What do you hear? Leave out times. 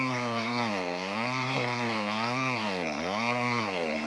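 McCulloch Mac 10-10 two-stroke chainsaw cutting into a tree trunk.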